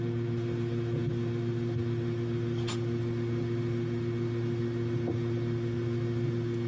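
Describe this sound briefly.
A steady low hum, with occasional faint clicks and taps as a metal casting flask and small tools are handled on a work surface.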